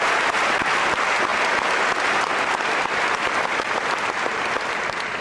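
A large audience applauding, dense clapping that fades away near the end.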